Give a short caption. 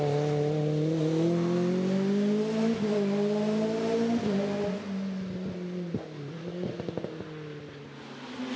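Rally cars driven flat out on a tarmac stage, one after another, among them a BMW M3 (E30). Each engine revs high and climbs through the gears.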